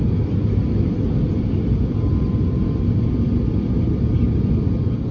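Cabin noise of an Airbus A350-900 in descent, heard from a seat over the wing: a steady low rumble of its Rolls-Royce Trent XWB engines and the airflow.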